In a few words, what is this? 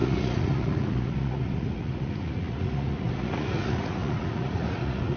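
background rumble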